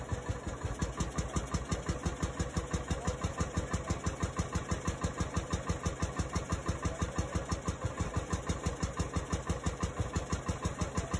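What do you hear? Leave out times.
The single-cylinder hot-bulb (bulb head) two-stroke diesel of a 1935 HSCS K40 tractor, 10.6 litres and low compression, runs slowly at idle with a steady, even beat of firing strokes.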